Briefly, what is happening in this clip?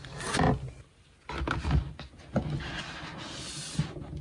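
A cardboard cake box being handled and opened: paper and cardboard rustling and scraping against each other, with scattered sharp taps and knocks.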